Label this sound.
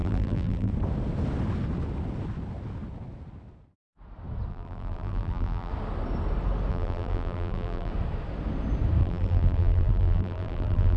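car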